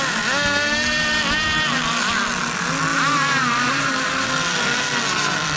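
Radio-controlled model race boat running flat out across the water, its motor whining at high revs with the pitch rising and falling as the throttle and load change.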